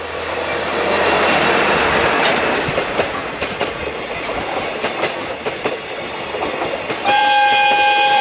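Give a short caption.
Diesel-hauled container freight train passing close by: the locomotive's engine drone grows louder as it nears and goes past.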